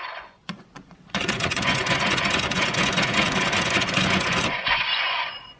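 Bandai DX Geartlinger toy changer set off with a yellow Sentai Gear: a couple of small clicks, then a loud, dense run of rapid clicking and rattling from the toy's effects for about three seconds, fading out in a ringing tail.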